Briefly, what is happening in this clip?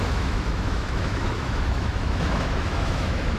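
Steady rushing wind-and-water noise with wind buffeting the microphone, heavy in the low end.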